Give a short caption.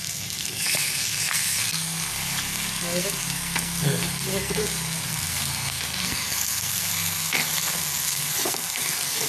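Fish steaks coated in green hariyali masala sizzling in oil on a flat iron pan.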